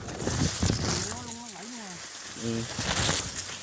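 Blades of tall grass rustling and brushing against the phone as it is pushed through the grass, a steady hissing swish with a few sharper crackles about a second in.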